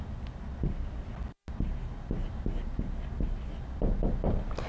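Dry-erase marker writing on a whiteboard: a string of short strokes and taps as a word is written out, with the audio cutting out briefly about one and a half seconds in.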